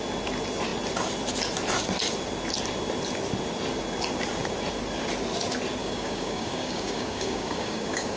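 Children chewing and biting fried chicken, with scattered small crunches and clicks over a faint steady background hum.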